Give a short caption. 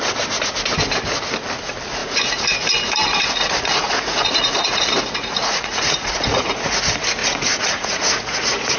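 Paper towel rubbing and scrubbing over a small metal motor-and-bracket assembly in quick, irregular strokes, wiping creosote off it, with a few light knocks as the part is handled.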